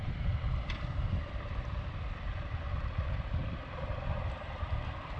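Wind blowing across the microphone over open sea: a steady, uneven rumble with a hiss of wind and water.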